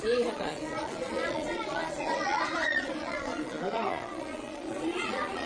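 Many children's voices chattering at once, overlapping and talking over one another.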